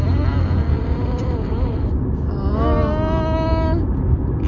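A baby's drawn-out vocal sound, rising and then held for about a second, about three seconds in, over the steady low rumble of a car's cabin.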